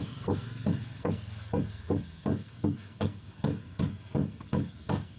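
Hammer striking wood in a steady, rapid series, about two and a half blows a second, each with a short ring.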